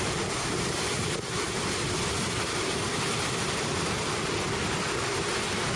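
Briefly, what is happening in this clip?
Storm waves on Lake Superior breaking and churning in heavy surf, with strong gusting wind blowing on the microphone.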